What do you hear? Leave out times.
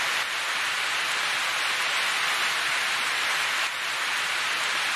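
Heavy rain falling, a steady even hiss with no thunder.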